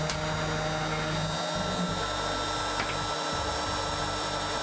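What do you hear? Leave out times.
CNC milling machine cutting with a 1/8-inch end mill under automatic G-code control: a steady spindle whine with several held tones, over low stepper-motor tones that come and go as the axes move.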